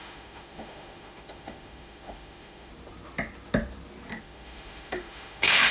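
Small clicks and taps of fly-tying tools, a whip-finish tool and thread bobbin, being worked around the head of a fly in the vise, with one louder brief clatter near the end.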